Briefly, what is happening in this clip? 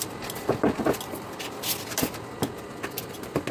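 Kitchen handling noises: scattered light knocks, clicks and brief scrapes as dough, a bowl and a metal baking tray are handled on a countertop.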